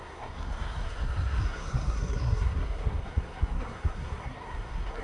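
Motorcycle riding in town: a low, uneven rumble of engine and road noise that grows louder about half a second in.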